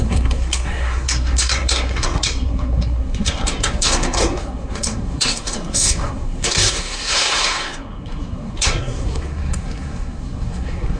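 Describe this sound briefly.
Hand ratchet clicking in irregular runs as it loosens the nuts on the exhaust midpipe's flange joints, with light metallic clinks from the tools.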